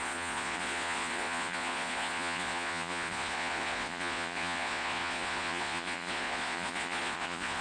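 Shallow spring-fed stream running low over rocks and riffles: a steady rush of flowing water.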